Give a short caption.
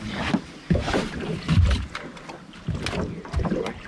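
Irregular knocks and thumps of people moving about in a small fishing boat, feet and gear bumping on the deck and hull.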